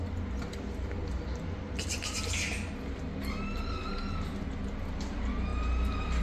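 Kittens mewing faintly: three thin, high-pitched mews, over a steady low hum.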